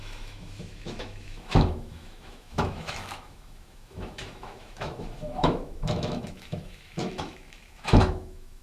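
Apartment door being opened and shut: a handful of separate knocks and thuds, the loudest near the end as it closes.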